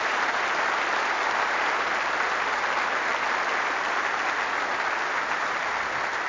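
A large auditorium audience applauding steadily to welcome a speaker to the podium. The clapping eases slightly near the end.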